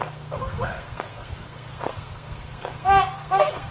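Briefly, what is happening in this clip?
Waterfowl calling: a run of short calls.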